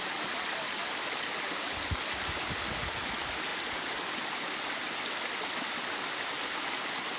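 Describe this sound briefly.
Narrow waterfall running steadily, a constant rush of falling water.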